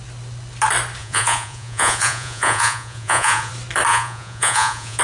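Table tennis rally: the ball clicks off the paddles and the table in quick pairs, about one pair every two-thirds of a second, starting about a second in. A steady low hum runs underneath.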